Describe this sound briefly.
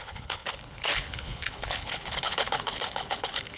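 Gritty potting soil trickling and rattling into a small pot around a succulent.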